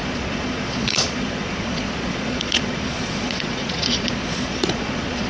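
Small clicks and taps of an iPhone 13 Pro and its cardboard box being handled, with one sharp click about a second in and a few lighter ticks later. A faint, low, steady hum runs underneath.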